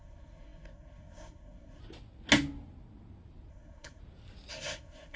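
One sharp knock about two and a half seconds in, ringing briefly, then a few softer knocks and scrapes near the end: a detachable sissy bar being worked against its docking hardware and not yet seating.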